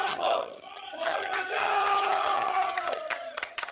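A football team of young men shouting together in a group battle cry: a short yell, then one long held shout of many voices that breaks off near the end.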